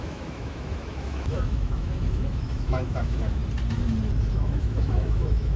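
Double-decker bus running, a steady low rumble that gets louder about one and a half seconds in, heard from on board the bus.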